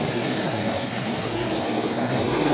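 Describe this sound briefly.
Sea waves breaking and washing up a sand beach.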